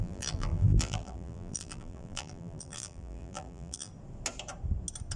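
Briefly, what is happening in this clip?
Irregular sharp metallic clicks and clinks of a steel spanner working the bolts at the exhaust pipe-to-manifold joint of a forklift engine.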